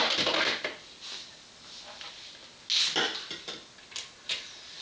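Handling noise as plastic meters and containers are moved across a countertop, in two scraping bursts about three seconds apart. A couple of small clicks follow as the meters' switches are pressed.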